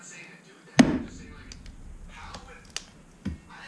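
Split firewood being loaded into a wood stove's firebox: a heavy knock about a second in as a log lands, then two lighter knocks about a half-second apart near the end.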